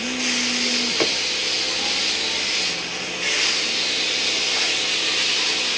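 Spray gun hissing as wood finish is sprayed onto the swing cot, with a short break about two and a half seconds in before it starts again.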